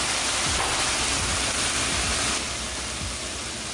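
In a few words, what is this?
frying pan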